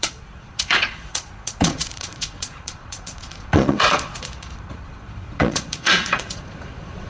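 Thrown rocks landing and clattering on a concrete patio: a string of sharp clacks, with louder clusters of bounces about a half, three and a half and five and a half seconds in. The balloons do not pop.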